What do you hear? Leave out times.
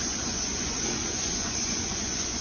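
Steady machine running noise: a low hum under an even hiss, unchanging throughout.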